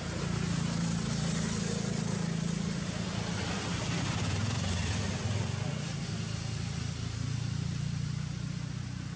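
Low engine noise of passing road traffic, swelling twice, about a second in and again around four seconds in, then settling to a steady hum.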